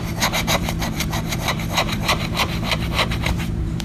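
Metal scratching tool scraping the coating off a lottery scratch-off ticket in quick, short strokes, about four a second, that stop shortly before the end.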